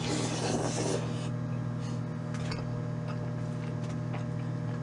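A rasping, rubbing noise lasting about a second near the start, then a few faint clicks, over a steady electrical hum.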